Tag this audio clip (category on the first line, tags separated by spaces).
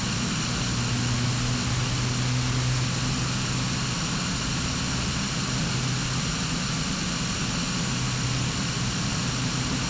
Soundscapes > Nature
alice-holt-forest field-recording meadow natural-soundscape nature phenological-recording raspberry-pi soundscape